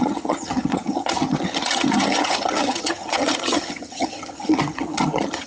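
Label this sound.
animal eating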